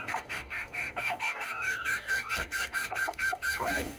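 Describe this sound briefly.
Serama bantam chickens clucking and calling, several at once, in bursts of rapid repeated calls with short lulls between them.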